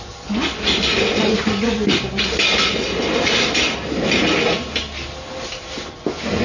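Metal hairdressing tools clinking and clattering as they are handled at the tool trolley, with two sharp clinks about two and two and a half seconds in.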